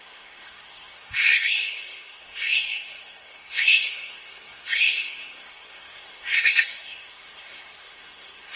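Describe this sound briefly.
White-winged magpie calling.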